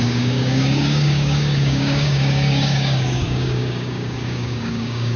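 Off-road 4x4's engine running under throttle, its pitch rising a little about a second in and easing off near the end.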